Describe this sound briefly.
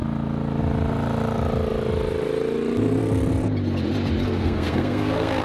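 Race RZR side-by-side's engine driving hard.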